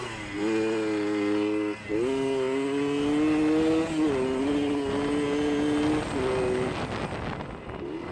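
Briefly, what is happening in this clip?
Kawasaki KDX 80's two-stroke single-cylinder engine riding a dirt trail.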